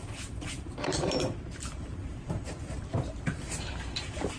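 A few faint clicks and knocks as a glass soda bottle is handled and raised to drink from, the sharpest knock a little after three seconds in.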